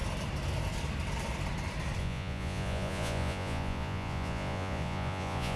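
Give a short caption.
Intermodal freight train of pocket wagons carrying semi-trailers rolling past very slowly: a steady low rumble of wheels on the rails, with a few sharp clicks.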